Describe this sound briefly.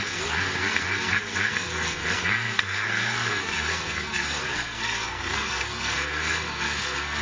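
Several motocross bikes' engines running together on a start line, each rider blipping the throttle so the overlapping revs keep rising and falling.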